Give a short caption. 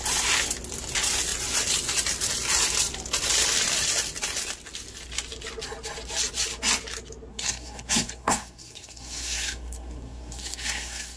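Handling noises: intermittent tearing and crinkling.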